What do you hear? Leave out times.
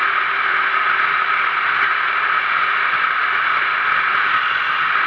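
Sodi RT8 rental kart's 390cc single-cylinder four-stroke engine running flat out at racing speed, picked up on board along with steady wind and tyre noise.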